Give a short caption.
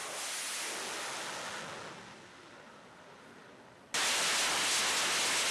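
F/A-18 fighter jet engines at full power for a catapult launch, a loud, steady rush of noise.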